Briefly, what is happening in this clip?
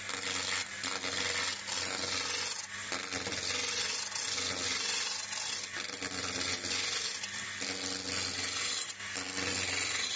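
Wood lathe running while a skew chisel cuts a spinning walking-stick blank: a steady hiss and rasp of shavings peeling off over the low hum of the lathe motor.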